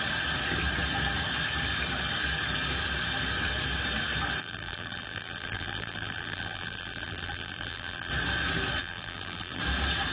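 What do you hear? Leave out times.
Bathroom sink tap left running into the basin: a steady rush of water with a thin, steady high tone in it.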